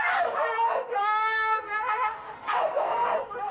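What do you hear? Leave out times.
A husky howling and yowling in a long run of wavering calls, rising and falling in pitch one after another with only short breaks.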